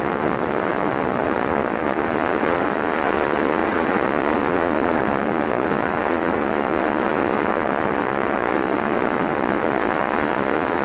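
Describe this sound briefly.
Steady wind rush over a helmet-camera microphone while riding a motorcycle, with the bike's engine running steadily underneath.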